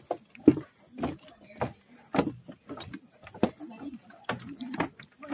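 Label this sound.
footsteps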